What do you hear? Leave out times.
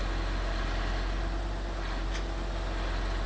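A heavy engine running steadily.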